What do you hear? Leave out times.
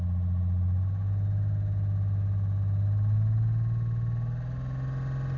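Cummins diesel swapped into a Ford running in Park.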